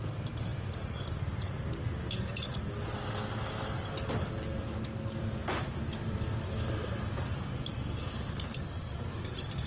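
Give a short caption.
Steady low rumble of street traffic, with a few sharp clinks of a metal spoon against a ceramic noodle bowl.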